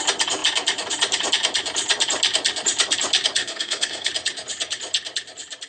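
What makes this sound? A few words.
relay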